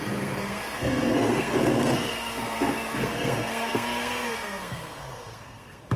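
Electric hand mixer running in a stainless steel bowl, beating butter and powdered sugar into buttercream frosting, with louder spells as the beaters churn through the mix. About four and a half seconds in it is switched off and its motor winds down, and a sharp click follows just before the end.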